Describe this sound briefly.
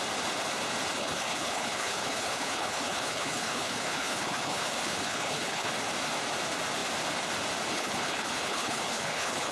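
Small mountain waterfall and stream running over rocks.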